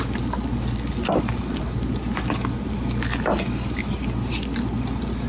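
A spatula folding mini chocolate chips into thick mascarpone-and-ricotta cannoli filling in a glass bowl: faint soft squishing, with a few light clicks of the spatula against the bowl.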